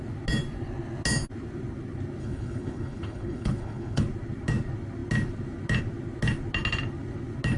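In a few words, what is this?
hammer on anvil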